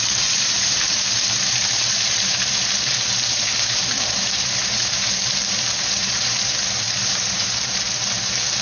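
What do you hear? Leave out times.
Hamburg steak patties sizzling steadily in a frying pan, their fat and juices spitting, with a low steady hum underneath.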